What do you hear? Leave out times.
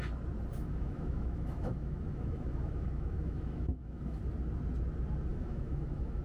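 Daegu Monorail Line 3 train running: a loud, steady, deep rumble.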